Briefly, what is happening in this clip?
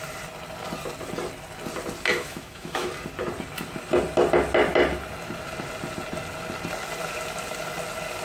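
Wooden spatula knocking and scraping against a clay cooking pot while prawns are stirred in a sizzling masala.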